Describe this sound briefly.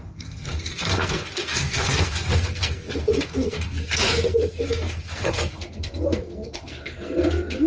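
Racing pigeons cooing in their loft: low, repeated coos in several runs. There are a few short rustling noises in between, and a steady low hum underneath.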